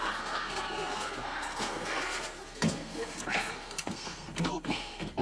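Studio audience laughing, loudest at the start and easing off after about a second, with a few sharp knocks in the second half, the loudest about two and a half seconds in.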